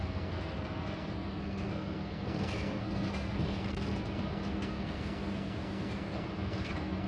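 Steady engine hum and rumble heard from inside a moving bus, with a few faint rattles about two and six seconds in.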